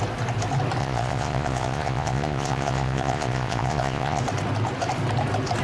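Shod hooves of several police horses clip-clopping on a tarmac road at a walk, a quick irregular patter of clicks, over a steady low engine hum from traffic.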